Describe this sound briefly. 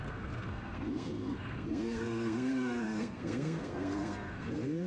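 Yamaha YZ250's single-cylinder two-stroke engine under way on a motocross track, its revs rising and falling as the throttle is opened and chopped.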